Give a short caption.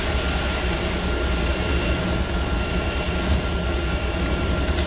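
Inside a moving London bus on a rain-wet road: a steady low rumble of engine and road noise under an even hiss, with a faint steady whine and a few light rattles.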